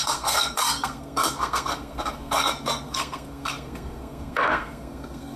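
Small glass jars clinking and knocking against each other and the counter as they are handled and capped. It is an irregular string of sharp clinks, with a louder knock about four and a half seconds in.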